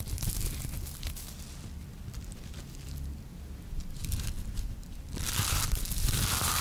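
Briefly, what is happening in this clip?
Dry shaved soap curls crunching and crackling as they are squeezed, rubbed and crumbled between the fingers, in irregular bursts with quieter lulls in between.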